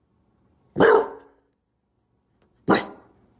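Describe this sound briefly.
English bulldog barking.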